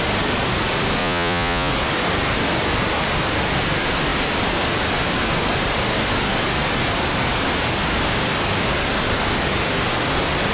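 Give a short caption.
Steady receiver static from a software-defined radio tuned to the ArcCube-01 cubesat downlink.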